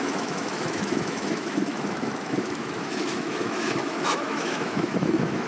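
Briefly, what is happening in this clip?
Ride-on miniature live-steam locomotive running along its track: a steady rapid chuffing from the exhaust mixed with the clatter and rattle of the train on the rails.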